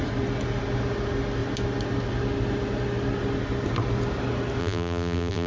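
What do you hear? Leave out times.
Small metal clicks and ticks of a precision screwdriver and tweezers as tiny screws are taken out of a phone's midframe and set down on a magnetic card.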